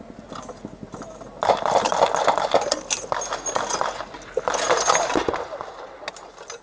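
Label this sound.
machine gun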